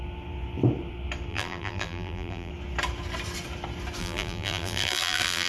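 Parts of a small outboard's rewind starter being handled in its metal housing: a knock about half a second in, a few light metallic clicks, then a louder scraping clatter near the end.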